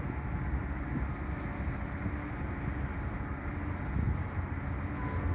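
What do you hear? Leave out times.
Heavy-haul truck's diesel engine running steadily as the rig moves slowly.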